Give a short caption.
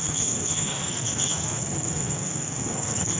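Insects keeping up a steady, high-pitched drone, with brief high chirps scattered through it.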